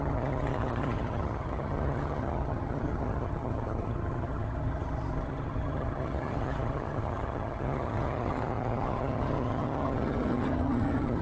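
A vehicle engine running, with a steady low rumble and wind-like rush. About nine seconds in, a pitched engine note rises and falls.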